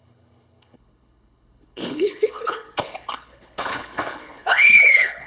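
A woman gagging, coughing and retching, starting about one and a half seconds in, after eating the vomit-flavoured BeanBoozled jelly bean; the loudest heave, a long strained cry, comes near the end. Another person laughs alongside.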